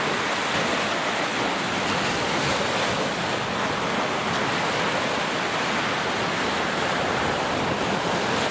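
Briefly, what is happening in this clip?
Ocean surf: small waves breaking and washing up the beach as white foam, a steady rushing wash.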